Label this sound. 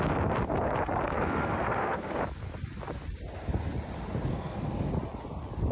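wind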